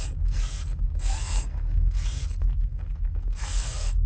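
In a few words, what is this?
rock collapse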